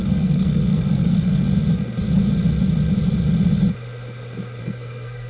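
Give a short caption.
Samsung SpinPoint F1 HD103UJ 7200 rpm hard drive seeking randomly.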